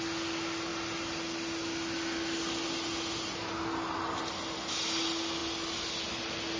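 Vacuum cleaner running steadily with a constant hum, its floor nozzle drawn over a rough concrete stair step from about three and a half seconds in, which adds a louder rushing hiss that swells and eases.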